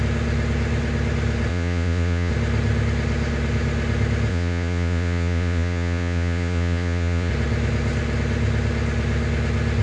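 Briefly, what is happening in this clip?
Engine of the yellow loader carrying a Cat BU118 sweeper attachment, idling steadily.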